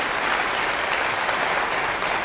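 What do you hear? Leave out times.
Audience applauding.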